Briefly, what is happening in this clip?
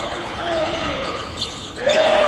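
Live basketball game sound in an arena: the ball bouncing on the hardwood court amid a murmur of voices and crowd noise, with sudden changes in level where clips are cut together.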